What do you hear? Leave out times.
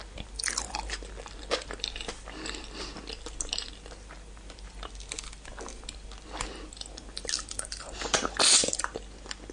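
Close-miked chewing and biting of seafood-boil food, a run of small crunches and clicks.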